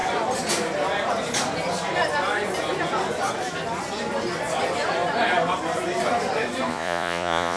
Köln, Zülpicher Str. - Oma Kleinmann
famous again for their schnitzels. retaurant ambient, before dinner.